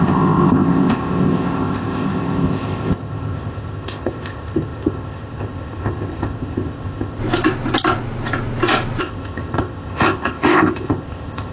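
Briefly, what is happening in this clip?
Ratcheting clicks of one-handed bar clamps being tightened, with light wooden knocks as a dovetailed wooden hive box is pressed together and squared.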